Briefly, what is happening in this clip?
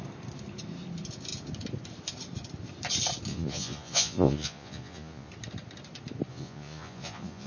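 Small metal screws, washers and nuts clinking and jangling as they are handled and fitted into a metal roof-rack frame, in scattered light clicks over a low steady hum.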